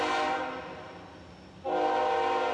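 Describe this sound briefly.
Horn of a BNSF ES44C4 diesel locomotive sounding three blasts, the last one longest, over the low rumble of the departing engine.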